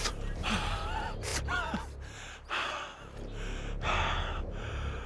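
A man gasping and panting hard for breath, with short wavering whimpers about a half and one and a half seconds in, then heavy breaths about once a second. A low steady rumble runs underneath.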